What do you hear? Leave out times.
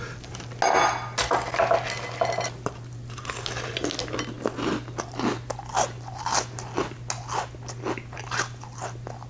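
A person chewing a mouthful of crunchy Oatmeal Creme Pies cereal in milk, a long run of small crisp crunches.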